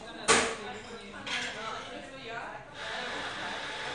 Im Café Lila in Regensburg. Innenaufnahme.